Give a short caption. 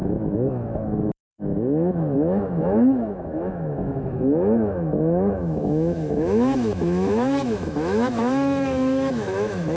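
Snowmobile engine revving up and down over and over as the throttle is worked through deep snow.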